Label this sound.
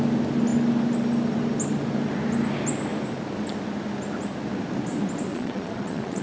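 songbird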